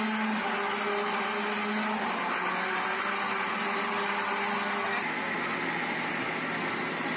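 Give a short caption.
Walita countertop blender running, blending a cake batter of eggs, sugar, margarine, milk and grated coconut as pieces of sweet potato are added through the lid.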